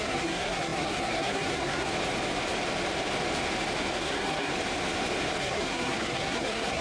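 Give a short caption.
Cabin noise inside a 2011 Orion VII hybrid city bus on the move.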